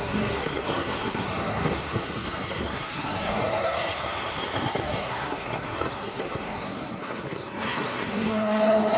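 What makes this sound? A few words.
excavator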